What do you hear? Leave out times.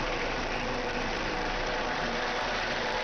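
Medevac helicopter with a ducted (fenestron) tail rotor, its turbine engines and rotor running at take-off power as it lifts off and climbs overhead. A loud, steady rush of rotor and engine noise.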